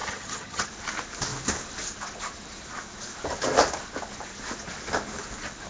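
Five-week-old bearded collie puppies' paws pattering and clicking on a wooden floor, with scattered small knocks and a louder bump about four seconds in as a puppy climbs onto a raised fabric dog cot, over a steady hiss.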